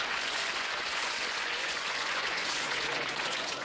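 Applause: many hands clapping steadily, easing off near the end.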